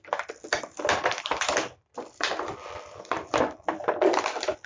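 Plastic toy packaging crinkling and crackling in irregular bursts as it is handled and worked open by hand.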